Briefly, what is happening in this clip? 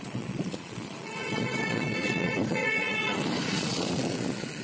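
Gusty wind buffeting the microphone.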